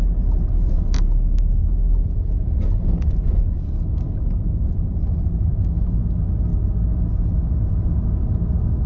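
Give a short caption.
Car driving through city streets.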